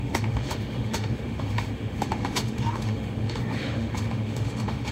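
Stack of football trading cards being flipped through and shuffled by hand, giving a run of soft, irregular clicks and ticks as card edges snap past each other, over a faint steady low hum.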